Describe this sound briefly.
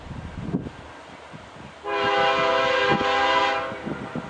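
Air horn of a CP ES44AC diesel locomotive sounding for a grade crossing as the train approaches.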